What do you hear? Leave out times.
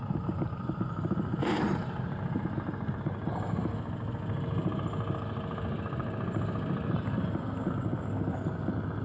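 Small boiler-fired steam engine of a model boat running, a fast steady chuffing patter.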